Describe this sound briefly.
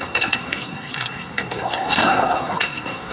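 Scattered metallic clicks, knocks and scrapes as the magneto-side engine cover of a Kawasaki KLF185 ATV is rocked and pried loose from the engine case by hand.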